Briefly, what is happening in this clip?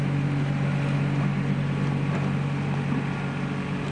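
An engine running at a steady speed, giving a constant low hum with a few faint clicks.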